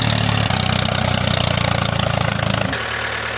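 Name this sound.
tractor engine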